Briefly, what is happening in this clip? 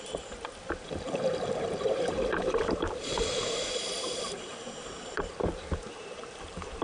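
Scuba regulator heard underwater.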